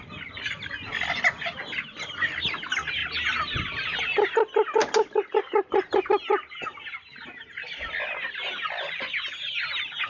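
A flock of young ayam kampung super chickens clucking and peeping together, with many short high falling calls throughout. About four seconds in, a fast run of low clucks, roughly seven a second, lasts some two seconds, with a sharp click near its start.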